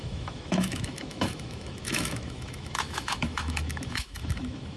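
Magazine being picked up off a wooden table and fitted into an AK-pattern pistol's magazine well: a series of sharp metal and plastic clicks and knocks, with a quick run of clicks about three to four seconds in.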